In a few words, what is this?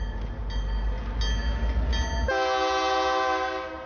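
locomotive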